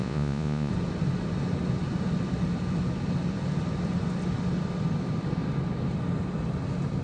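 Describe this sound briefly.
Steady cabin noise inside a Boeing airliner on approach: a low rumble of jet engines and rushing air with a faint steady whine above it, easing slightly in level.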